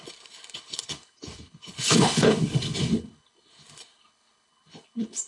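A wooden craft board being shifted and turned on a paper-covered work table: faint small rustles and ticks, then a louder scrape and knock lasting about a second, a little over one and a half seconds in.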